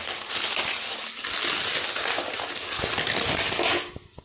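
Packaging crinkling as it is handled, a dense crackle full of small clicks that dies down about four seconds in.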